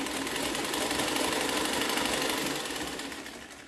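Freshly oiled Singer treadle sewing machine running under foot pedalling, its mechanism giving a fast, even clatter that dies away over the last second or so as the treadle stops.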